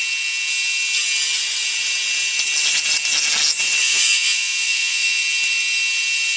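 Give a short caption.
Milling machine running.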